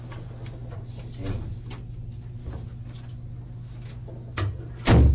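A wooden door's latch clicks about four and a half seconds in and the door then moves with a heavy thump, the loudest sound, as someone comes into the small room. Before that there are light scattered clicks and taps of small objects being handled, over a steady low electrical hum.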